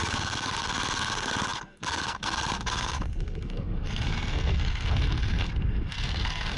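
JM J12 AK-style electric gel blaster with full-metal internals firing full-auto: a fast, even gearbox rattle of shots. It starts a moment in and breaks off briefly about one and a half seconds in. A few short bursts follow, then longer firing runs on to the end.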